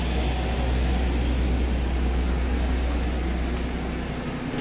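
Steady jet airliner noise on the apron: a high whine over a low rumble, with no breaks.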